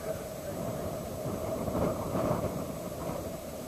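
Wind gusting across the microphone: a rushing noise that swells and eases.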